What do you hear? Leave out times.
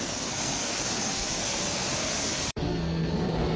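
Waterfall plunging down a rock face, a loud steady rush of falling water.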